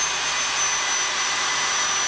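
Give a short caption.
Corded reciprocating saw with a new metal-cutting blade sawing through a thick polished steel closet rod clamped in a vise.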